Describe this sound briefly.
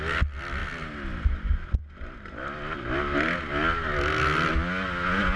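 Motocross bike engine under hard racing throttle, its revs climbing and falling over and over through the gears, with several brief drops in sound. Wind rumbles on the helmet camera's microphone throughout.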